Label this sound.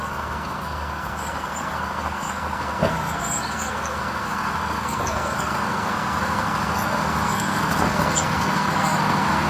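locomotive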